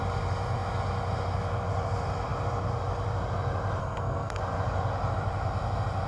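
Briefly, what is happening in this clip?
Massey Ferguson Cerea 7278 combine harvester threshing winter barley: a steady drone of engine and threshing machinery, slowly growing fainter as it moves away.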